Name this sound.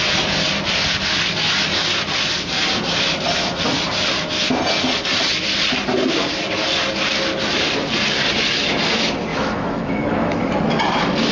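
wall rubbing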